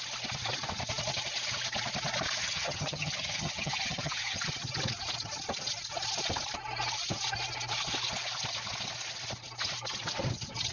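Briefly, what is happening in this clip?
Tap water running and splashing into a stainless steel sink while a metal bowl is rinsed and scrubbed by hand, with frequent clanks and knocks of metal on metal.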